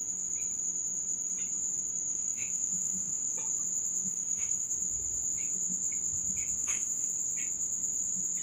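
Chicken balls deep-frying in hot oil in a saucepan: a faint sizzle with scattered small crackles and one light tick about seven seconds in, under a steady high-pitched whine.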